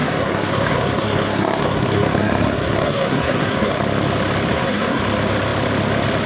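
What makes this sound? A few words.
aircraft engine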